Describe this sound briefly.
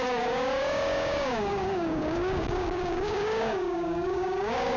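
FPV racing quadcopter's electric motors and propellers whining, the pitch swooping up and down again and again with the throttle, heard from the camera on board.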